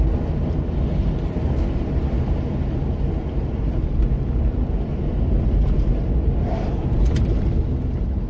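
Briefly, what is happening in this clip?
Steady low rumble of a car driving on a city street, heard from inside the cabin: engine and tyre road noise.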